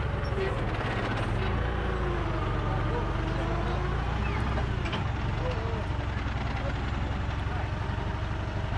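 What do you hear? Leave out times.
Tractor diesel engine idling steadily, a low even rumble.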